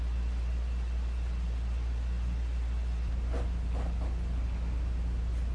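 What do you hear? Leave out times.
Steady low background hum at an even level.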